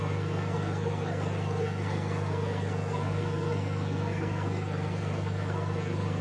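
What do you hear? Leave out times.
Hot air rework station blowing steadily while a BIOS chip is soldered onto a motherboard: a continuous whir with a low hum.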